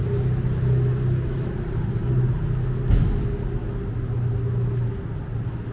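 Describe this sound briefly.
A motor vehicle's engine running at low revs: a steady low hum that holds its pitch.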